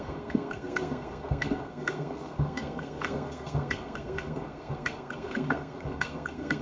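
Front-loading washing machine tumbling a wet load that holds children's sandals: irregular sharp clicks and knocks, a few a second, as the sandals hit the drum and door glass, over a steady low motor hum and water sloshing.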